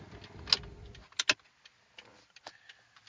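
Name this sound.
hazard flasher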